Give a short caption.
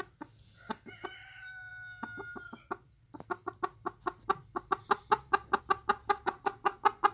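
Bantam hen clucking.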